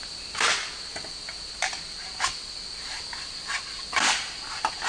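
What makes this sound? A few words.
wood knocks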